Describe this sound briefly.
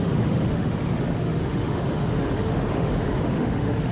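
Automatic car wash dryer blowers running, a loud, steady rush of air heard from inside the car's cabin.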